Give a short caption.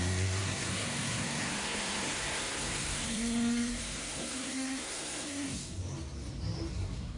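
Single-turbo 427 cubic-inch LS V8 on an engine dyno, revving up under boost to about 6,100 rpm with a rising whine from its 76 mm Bullseye turbo.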